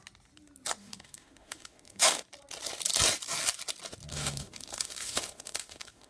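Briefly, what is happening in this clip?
A foil hockey card pack, 2016-17 Upper Deck Artifacts, crinkled and torn open by hand, with rapid small crackles.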